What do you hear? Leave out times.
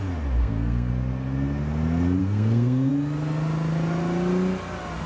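2010 Nissan GT-R's twin-turbo 3.8-litre V6 revved in place, heard from behind the quad tailpipes.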